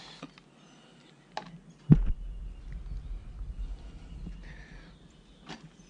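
Handling noise while fetching a handful of wood chips for the smoker: a brief rustle, one loud thump about two seconds in, and a few light clicks.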